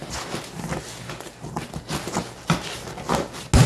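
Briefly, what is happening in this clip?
Compression packing cubes and clothes being handled in an open hard-shell carry-on suitcase: fabric rustling, scattered knocks and soft thumps as the cubes are pressed down, and a zipper being worked.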